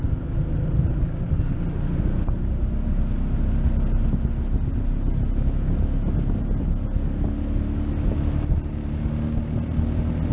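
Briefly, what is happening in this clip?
Bass boat's outboard motor running as the boat travels across the lake, steady and getting gradually louder.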